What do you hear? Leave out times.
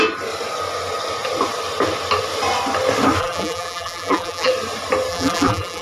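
Chopped tomatoes and onions sizzling in an open pressure cooker as they soften over a medium flame, while a spatula stirs them, knocking and scraping against the pot.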